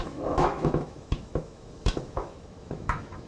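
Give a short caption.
Utensil scraping and knocking against a mixing bowl and baking pan as sticky gingerbread batter is scooped into the pan: scattered clicks and knocks.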